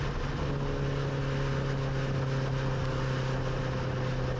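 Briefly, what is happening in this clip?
Nissan Note Nismo S's 1.6-litre four-cylinder running through a Nismo titanium muffler while driving, over steady tyre and road noise.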